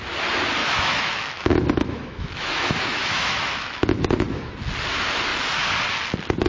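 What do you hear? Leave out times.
Fireworks.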